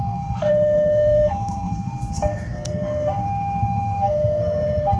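Railway level-crossing warning alarm sounding a steady alternating two-tone, high then low, each tone lasting about a second, the signal that a train is approaching and the crossing is closed. A low rumble of idling motorbike engines runs underneath.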